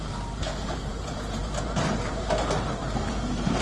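Diesel engine of a SANY hydraulic excavator running steadily under load, with several sharp knocks and crashes of brick and masonry as its bucket breaks down a wall.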